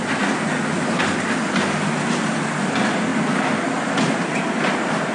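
Small ride-on kiddie train running along its track: a steady rumble with irregular clacks from the wheels on the rails.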